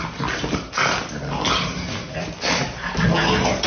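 A pug making a run of short, irregular vocal noises while playing, the loudest a little before the end.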